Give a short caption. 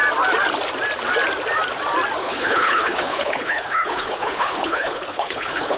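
A large flock of waterbirds calling all at once, a dense, unbroken chatter of many overlapping calls.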